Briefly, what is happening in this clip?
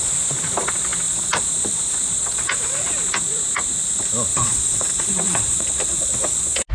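Insects chirring steadily at a high pitch, with a scattered series of sharp clicks and taps as a mesh mosquito net is fitted over an SUV's open tailgate.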